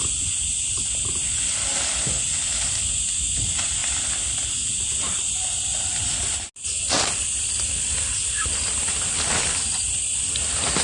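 Steady high-pitched chorus of insects over a low outdoor background hum, with a couple of faint knocks. The sound drops out for an instant twice, once about six seconds in and once near the end.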